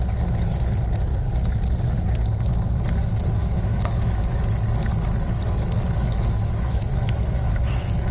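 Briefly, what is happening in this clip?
Steady low rumble of a bicycle ride picked up by a bike-mounted camera on a wet path, the wind and road vibration heavy on the microphone. Scattered light ticks sound over it.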